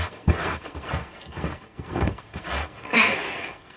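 A small hand-held hair-removal brush scrubbed hard across a quilted saddle pad in short rasping strokes, about two a second, pulling loose horse hair out of the fabric.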